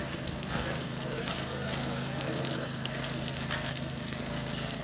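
Water jet from a pressure-washing wand hissing and spattering against a gas station canopy during the rinse, over a steady low machine hum.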